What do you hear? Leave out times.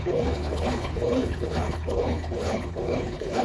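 Brastemp Baby Mondial BLK20 top-loading washing machine in its wash stage.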